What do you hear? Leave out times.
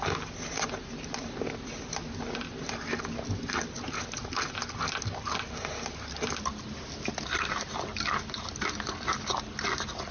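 A person biting and chewing wet chalk close to the microphone: irregular crunches and small clicks throughout.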